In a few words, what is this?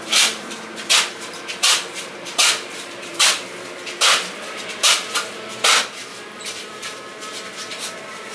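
shovel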